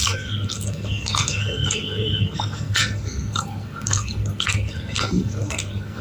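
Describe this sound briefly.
Close-miked wet chewing and lip smacking of puri soaked in masala egg gravy.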